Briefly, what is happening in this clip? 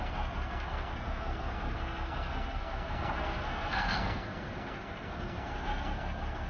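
1971 Peterbilt 359 semi tractor's diesel engine idling, with a few short air hisses.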